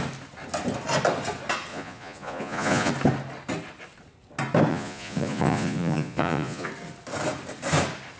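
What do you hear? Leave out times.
An old gas-forge liner being pried and broken out of its steel housing by gloved hands: irregular scraping, crumbling and clattering of liner pieces against the metal shell, with rustling as pieces go into a plastic bag.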